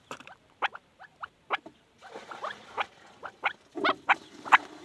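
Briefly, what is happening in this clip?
Chukar partridges calling.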